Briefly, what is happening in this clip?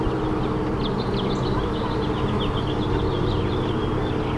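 Honeybee colony humming on an open hive frame, a steady drone.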